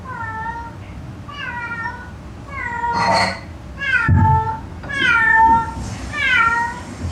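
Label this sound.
cat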